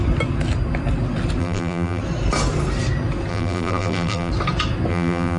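A metal spoon handling food between a steel plate and a glass bowl: a few light clicks and one sharp clink of the spoon against the dish about two seconds in, over a low steady background hum.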